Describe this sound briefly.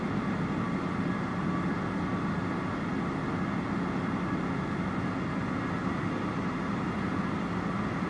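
Steady drone of a high-wing light aircraft's piston engine and propeller in cruise flight, mixed with rushing airflow.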